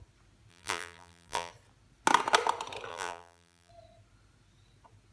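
Small plastic balls clicking and rattling in a plastic toy gumball machine: two single clicks, then a louder clatter lasting about a second, around two and a half seconds in.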